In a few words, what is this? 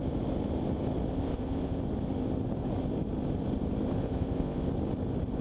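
motorcycle engine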